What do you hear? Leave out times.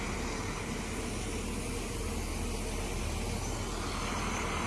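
Arriva Alstom Coradia LINT 41 diesel railcar running past at close range.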